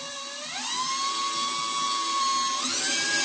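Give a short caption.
Power drill driving a screw into wood.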